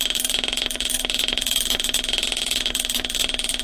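Stone pestle pounding white peppercorns in a granite mortar, a quick, even run of small taps as the pepper is crushed fine.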